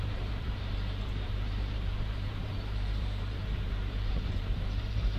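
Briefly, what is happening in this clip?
Steady low electrical hum with an even hiss: the background noise of the narrator's recording microphone between spoken steps.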